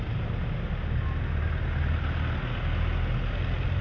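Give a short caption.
Road traffic: a motor vehicle engine running close by with a steady low hum and road noise.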